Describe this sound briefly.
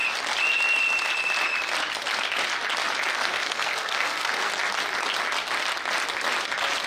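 A crowd of marchers clapping and applauding as they walk.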